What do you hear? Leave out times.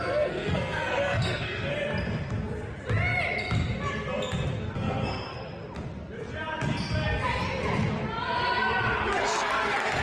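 A basketball dribbled and bounced on a hardwood gym floor, with many voices calling out from the bleachers and court, all echoing in a large gymnasium.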